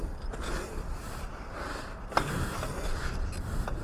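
Electric off-road bike riding over rough dirt: a steady low rumble of wind and ground noise, with rattles and a sharp knock from the bike about two and a half seconds in.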